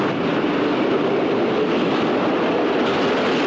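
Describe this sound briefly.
Roller coaster cars running along the track: a steady, dense rattling noise.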